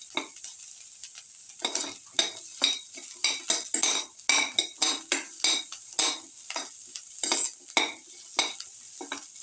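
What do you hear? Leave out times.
Spatula scraping and knocking against a metal pan in quick, irregular strokes while stirring sliced onions and garlic cloves frying in oil, over a faint steady sizzle.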